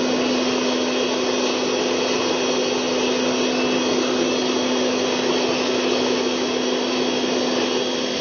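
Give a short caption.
Burner of a small crucible melting furnace running: a steady hiss over a constant hum.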